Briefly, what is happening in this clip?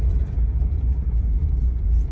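Ford Explorer driving, heard from inside the cabin.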